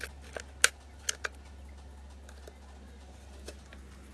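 Thin plastic water bottle clicking and crinkling as it is handled and hooked onto a brake caliper's bleeder valve: a cluster of short sharp clicks in the first second and a half, sparser after, over a steady low hum.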